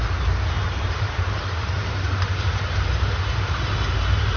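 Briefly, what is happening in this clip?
Diesel locomotive approaching slowly at the head of an express train, its engine's low rumble steady and slowly growing louder as it nears.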